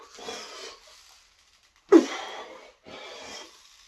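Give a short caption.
A man breathing hard in forceful exhalations.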